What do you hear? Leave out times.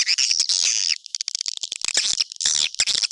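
Swiftlet caller track: a dense, unbroken mass of high-pitched swiftlet twittering and chirping with rapid clicks. It is the kind of lure call played through tweeters to draw swiftlets into a nesting house.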